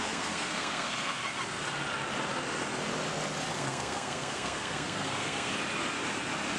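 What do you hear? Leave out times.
Airbus A320neo's CFM LEAP-1A jet engines at takeoff thrust during the takeoff roll and liftoff.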